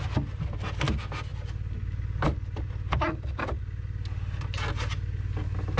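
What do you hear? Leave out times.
An engine running steadily with a low hum underneath, while panels scrape and knock against a wooden formwork as they are slid into place.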